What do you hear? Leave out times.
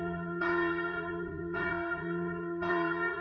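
Single large church bell, the church's bell 1 (its largest), swinging and ringing alone.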